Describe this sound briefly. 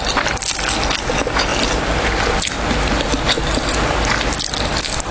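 Close-miked eating sounds: jjajangmyeon noodles being slurped and chewed, with wet smacking and many small clicks.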